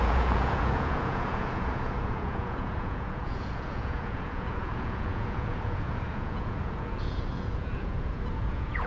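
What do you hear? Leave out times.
Road traffic passing through an intersection: a steady rumble of vehicles.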